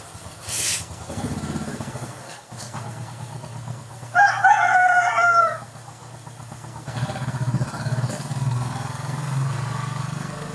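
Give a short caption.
A low engine rumble of passing motor traffic rises and falls.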